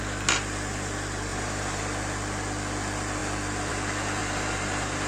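Hot air rework station blowing a steady hiss of air while reflowing UFL connectors onto a circuit board, with a low steady hum under it and a single short click about half a second in.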